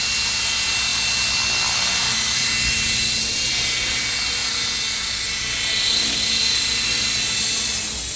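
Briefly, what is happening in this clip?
Electric RC helicopter (Falcon 3D) running: its motor whine and main rotor make a steady sound with several high held tones while it hovers low.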